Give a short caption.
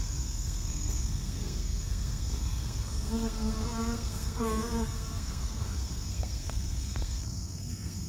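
Honeybees buzzing close up at a hive entrance, the wing buzz wavering in pitch as bees fly near.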